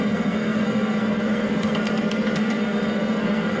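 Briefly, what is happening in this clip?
IBM PC AT (5170) running steadily: the hum of its cooling fan and the spinning Seagate ST-4038 MFM hard drive.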